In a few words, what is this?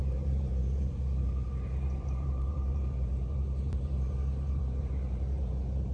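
engine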